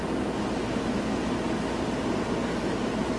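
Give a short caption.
Steady hum and hiss of a running fan-type appliance, with a few faint unchanging tones in it.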